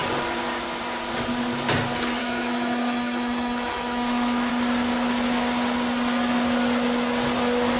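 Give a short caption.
Hempel CP-500 automatic woodturning and sanding lathe running: a steady motor hum with a few sharp clicks from its mechanism.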